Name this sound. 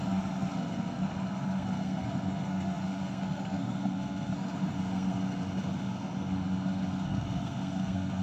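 combine harvester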